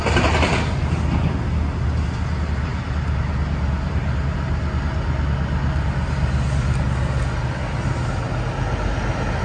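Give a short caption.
Heavy diesel lorry and port traffic running, a steady low rumble.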